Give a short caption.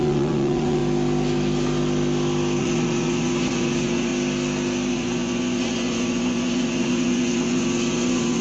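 Balloon packing line, a vertical form-fill-seal machine with a multihead weigher and vibratory feeder, running.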